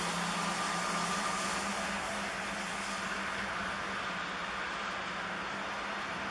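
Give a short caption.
Airbus A330 jet engines running at taxi power: a steady rushing jet noise with a high whine and a low hum.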